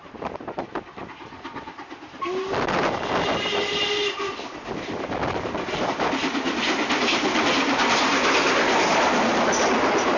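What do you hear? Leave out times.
LMS Princess Coronation Class 4-6-2 steam locomotive Duchess of Sutherland approaching and passing with its train.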